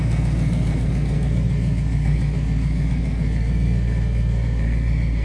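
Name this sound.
truck engine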